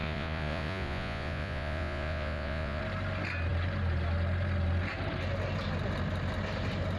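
Diesel engines of a tracked excavator and a farm tractor running steadily, with the low engine drone growing louder for a little under two seconds about halfway through.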